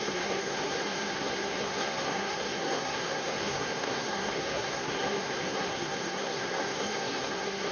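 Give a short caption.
Powerful hand-held gas torch burning with a steady, even hiss of rushing flame.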